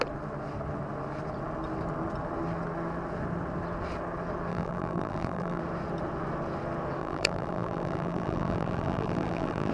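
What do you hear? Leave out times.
Road traffic: motor vehicle engines running and passing.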